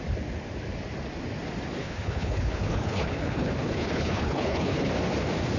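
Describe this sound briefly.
Waves breaking and washing onto a beach.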